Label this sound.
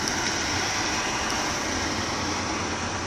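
car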